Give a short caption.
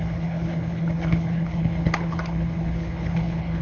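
A few light, sharp metallic clicks and clinks as a spoked dirt bike wheel is turned and checked for true against a wire pointer, over a steady low hum.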